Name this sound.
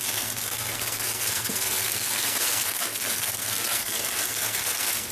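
plastic bag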